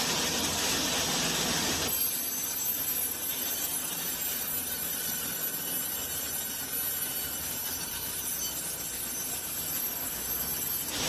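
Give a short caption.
Horizontal band sawmill running and cutting through a large log.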